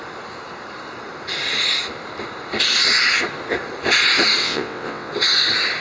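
LMS Stanier Black Five two-cylinder 4-6-0 steam locomotive working toward the listener, its exhaust beats coming as loud hissing chuffs about one every second and a bit, starting about one and a half seconds in, with steam blowing from the cylinder drain cocks at the front.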